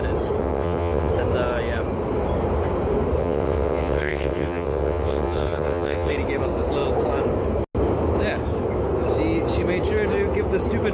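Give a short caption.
Loud, steady rumble of a London Underground train running, heard from inside the carriage.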